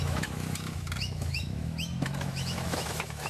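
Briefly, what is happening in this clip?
A paper shopping bag and plastic rubbish rustling and crackling, with scattered clicks and knocks, as a grabber tool lifts the bag out of a metal dumpster.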